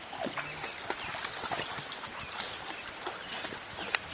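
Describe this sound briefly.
Shallow creek water running over stones, with scattered splashes.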